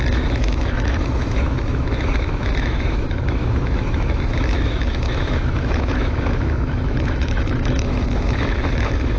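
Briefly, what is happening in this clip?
Wind rushing over the microphone of a bike-mounted GoPro while riding, a loud, steady rumbling rush that is heaviest in the low end.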